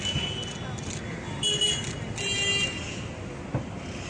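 Street traffic noise with short, high-pitched horn toots, three in all: a faint one at the start, then two louder ones about a second apart in the middle.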